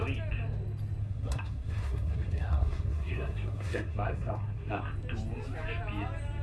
Ankunft und Durchsage des Zugbegleiters in Bern Hauptbahnhof, Verbindungshinweise, die Stimme aus dem off, Zuggeräusche, Passagiere im Gespräch
Bern, Schweiz